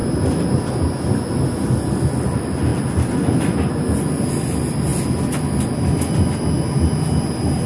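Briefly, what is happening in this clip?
Electric tram running along street track, heard from the driver's cab: a steady rumble of wheels on the rails and the running gear, with a faint high steady whine over it.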